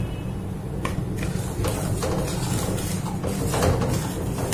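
Wooden spatula stirring and scraping semolina roasting in ghee in a non-stick kadai, in repeated short scratchy strokes about two or three a second, starting about half a second in.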